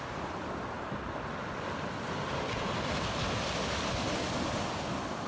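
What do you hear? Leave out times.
Small waves breaking and washing up a pebble beach; the surf hiss swells and fades a few times. Wind buffets the microphone throughout.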